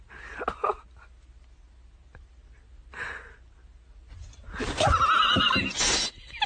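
A horse whinnying loudly, a long wavering call starting about four and a half seconds in, with shorter, quieter sounds earlier; the sound cuts off abruptly at the end.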